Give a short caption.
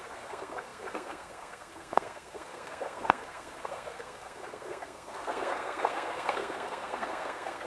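Shallow forest stream running and sloshing.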